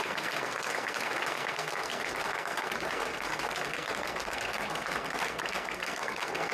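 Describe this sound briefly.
A tall sculpture of stacked thin wooden slats collapsing.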